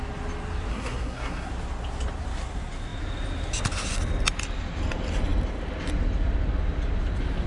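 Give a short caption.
A catamaran's inboard diesel engine running steadily as a low rumble while the boat manoeuvres out of its berth.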